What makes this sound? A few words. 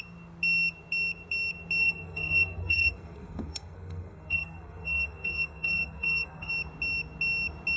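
multimeter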